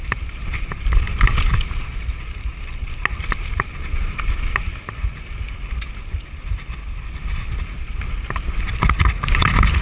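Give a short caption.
Mountain bike descending a dry dirt trail: a steady rumble of wind buffeting the camera microphone, with frequent clicks and rattles from the bike over the bumps.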